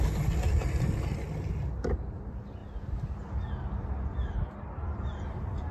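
Wind buffeting the microphone outdoors, with a small bird chirping repeatedly in short falling notes from about one and a half seconds in, and a single sharp click just before the chirps start.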